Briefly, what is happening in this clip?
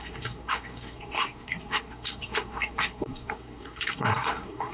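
Close-miked eating of a fried chicken meal: a steady run of short, sharp wet clicks and crunches of biting and chewing.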